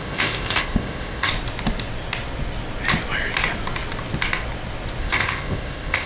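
About eight sharp clicks from working a computer at a desk, irregularly spaced, roughly one every half second to a second, over a faint steady low hum.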